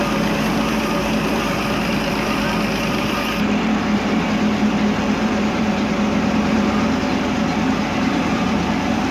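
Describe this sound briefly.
Cotton ginning machine running steadily, a constant mechanical drone with steady humming tones from its engine drive and rollers.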